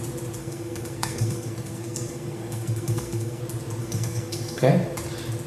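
Typing on a computer keyboard: a run of light, irregular key clicks, with a faint steady hum underneath.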